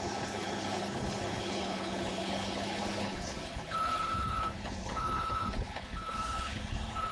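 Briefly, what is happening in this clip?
Heavy earth-moving machine's engine running steadily.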